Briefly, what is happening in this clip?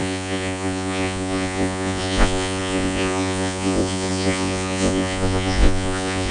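Water from a hose pouring steadily into a camper van's fresh-water tank under a seat, with a few light knocks.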